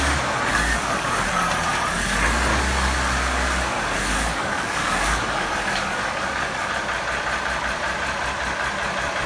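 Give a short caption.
Komatsu WA380 wheel loader's six-cylinder diesel engine idling steadily.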